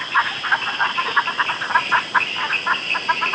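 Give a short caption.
A night chorus of many frogs calling together, a dense continuous mass of rapid clicks and chirps.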